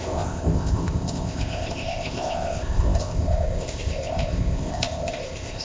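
A bird calling in the background, a run of about six short, clear notes over a few seconds, over a steady low rumble.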